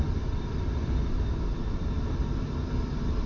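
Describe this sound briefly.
Scania prime mover cruising at highway speed, heard inside the cab: a steady drone of engine and tyre noise at an even level.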